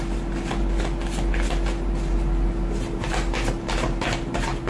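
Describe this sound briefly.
A deck of tarot cards being shuffled by hand: a run of quick, crisp clicks as the cards slap together.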